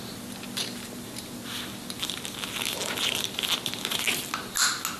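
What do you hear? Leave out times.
Small steel pivot screws being handled and fitted into metal surface gauge parts: scattered light metallic clicks and scraping, growing busier.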